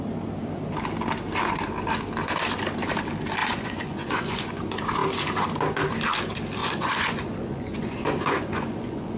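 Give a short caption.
Crackling and clicking of packaging being handled and opened: a cardboard box of Tamiya epoxy putty and its plastic-wrapped contents.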